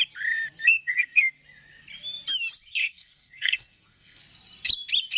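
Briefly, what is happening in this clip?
Male oriental magpie-robin (kacer) singing loudly in varied phrases of whistles and fast trills.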